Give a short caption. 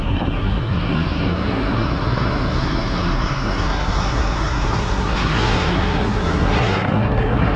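Loud, steady rush of wind buffeting the microphone as the camera drops quickly through the air.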